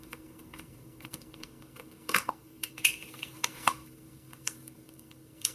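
Scattered light clicks and taps of small things being handled, bunched about two to three and a half seconds in and again near the end, over a faint steady hum.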